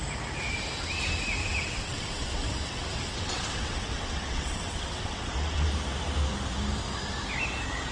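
Outdoor ambience: a steady low rumble, with a few short bird calls about a second in and again near the end.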